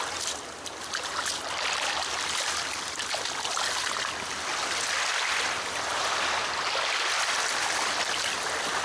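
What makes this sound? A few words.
river water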